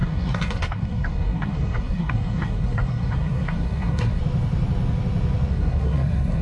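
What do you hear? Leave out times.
Semi-truck cab interior at highway speed: a steady low rumble of engine and road.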